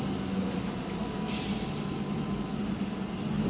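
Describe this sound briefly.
Inside the passenger cabin of a 2010 MAN Lion's Classic city bus on the move: the MAN E2876 natural-gas engine drones steadily, with tones rising and falling as it drives through its ZF six-speed automatic gearbox.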